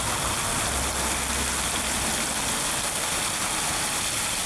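Steady outdoor background noise, an even rushing hiss, with a low rumble swelling for a second or two about a second in.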